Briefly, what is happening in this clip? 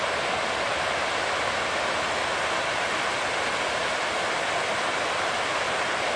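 Freight train boxcars rolling past: a steady, even rush of steel wheels on rails, with no distinct engine note or wheel clicks.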